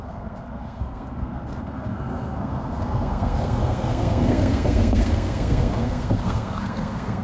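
A BMW X6 SUV passing close by on a narrow lane: its engine and tyre rumble swells to a peak about four and a half seconds in, then fades as it pulls away.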